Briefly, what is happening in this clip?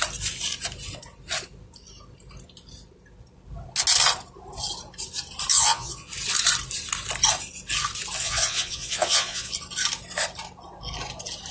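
Tortilla chips crunched and chewed close to the microphone, in irregular bites with short pauses between them and a few sharp, loud crunches.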